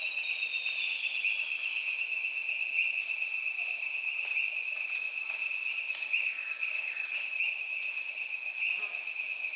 Afternoon recording of a upland forest in the Peruvian Amazon. Of note are lots of Adenomeera rain frogs, a tinamou, etc.
Check out my work on IG @ musingsofjoe